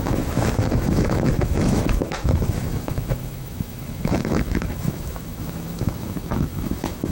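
Handling noise from a PhotoSEL strip softbox: its fabric and diffuser cloth rustling as the inner diffuser is hooked onto the elastic straps inside, with scattered light clicks, the sharpest about two seconds in.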